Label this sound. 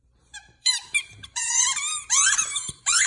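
squeaky toy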